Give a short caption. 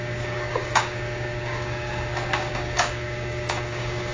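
Chicken feet being eaten by hand: scattered short wet clicks and smacks of chewing and sucking on the bones, about a dozen spread irregularly, over a steady low hum.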